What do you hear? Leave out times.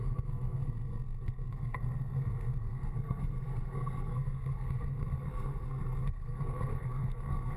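Steady wind rush and low road rumble of a bicycle rolling along a paved path, heard through a GoPro's housing on the handlebars.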